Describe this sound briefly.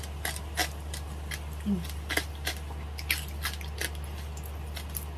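Close-miked chewing and mouth clicks of a person eating roast pork by hand, with scattered sharp crackles, over a steady low electrical hum.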